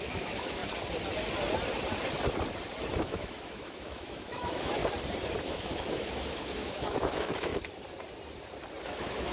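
Wind buffeting the phone's microphone in gusts over the steady rush of the American Falls and the churning water around the tour boat.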